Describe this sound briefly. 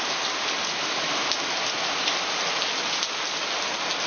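Heavy rain falling on paving slabs and lawn.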